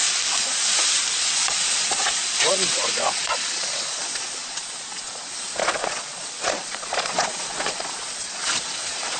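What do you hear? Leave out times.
Sliced peppers and red onion sizzling in a frying pan set on a campfire's hot coals.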